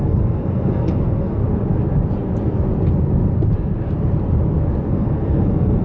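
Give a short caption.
A car being driven in city traffic, heard from inside the cabin: a steady low rumble of engine and road noise.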